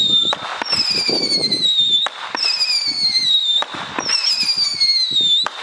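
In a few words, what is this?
fireworks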